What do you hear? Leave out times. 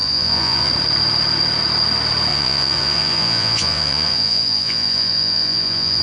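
Small Kubota diesel tractor running steadily at low revs as it pulls cage wheels through a flooded rice paddy.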